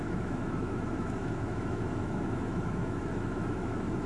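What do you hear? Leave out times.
Steady mechanical drone with a faint steady whine, heard from inside a stationary car's cabin, unchanging throughout.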